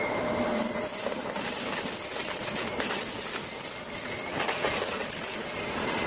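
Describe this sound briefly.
Handheld vacuum cleaner running with a steady motor whine and rush of air, sucking up confetti and small bits of debris from a rug. Many short clicks and rattles come through as the pieces are pulled up the nozzle.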